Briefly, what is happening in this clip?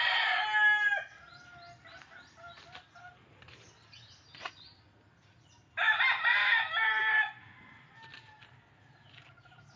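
Gamecock roosters crowing.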